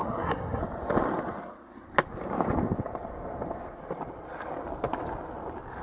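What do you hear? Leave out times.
Skateboard wheels rolling over painted concrete, a rough rumble that rises and falls with speed, with frequent sharp clicks and knocks from the board.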